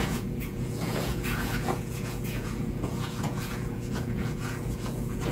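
Cloth handled and rubbed over a smartphone's glass screen, a soft, irregular rubbing and rustling of wiping strokes.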